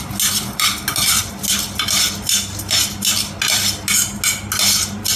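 A utensil stirring washed raw rice mixed with Chinese wine and salt, scraping and clinking against the container in a steady rhythm of about four strokes a second.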